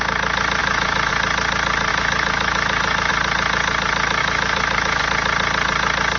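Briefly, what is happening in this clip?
BMW 320d four-cylinder diesel engine idling with a clacking knock and misfires, which the owner suspects come from failing injectors or a lifter.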